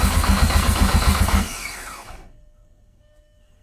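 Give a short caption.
Starter cranking a VW 1.8-litre four-cylinder engine over quickly and evenly without it firing, because the relay is pulled and the engine is only being turned over to prime oil.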